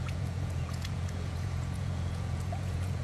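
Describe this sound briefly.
A small engine running steadily with a low, even hum, with scattered light clicks over it.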